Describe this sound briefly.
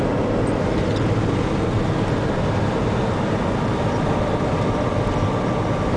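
Steady engine and road noise inside a moving minibus at cruising speed: an even, unbroken drone of engine, tyres and wind, with a faint constant hum running through it.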